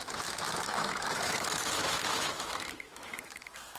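Plastic bag crinkling and rustling as it is handled, a dense crackle lasting about three seconds that fades out toward the end.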